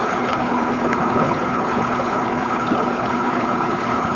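Motorboat engine running steadily, a constant hum with a hiss of wind and water behind it.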